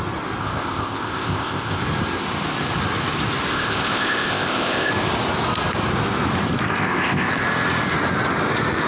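Steady roadway traffic noise that grows gradually louder, with a couple of faint clicks about six seconds in.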